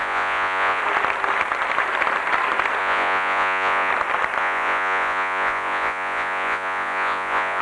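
Applause: many people clapping together in a dense, steady patter.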